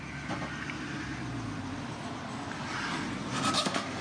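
Spring-steel lever cane cutter chopping sugarcane: a few sharp chops near the end as the blade crunches through the cane onto the wooden board, over a steady low motor rumble.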